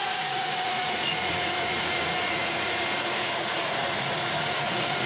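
DeWalt 60-volt cordless chainsaw cutting through 4x4 lumber: a steady electric motor whine over chain-and-wood hiss, sagging slowly in pitch as the chain loads up in the cut.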